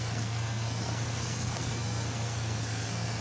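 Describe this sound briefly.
Off-road buggy's engine running at a steady low drone while driving, with an even rushing hiss underneath.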